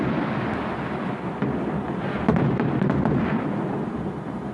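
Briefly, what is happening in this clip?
Fireworks display: aerial shells bursting one after another, making a continuous rolling rumble of booms with sharp cracks scattered through it.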